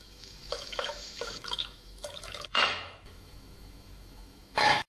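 Kitchen handling sounds of a plastic water bottle and dishes on a counter: a few light knocks and clinks, a sharp clink about halfway through, and a short, louder clatter near the end that cuts off abruptly.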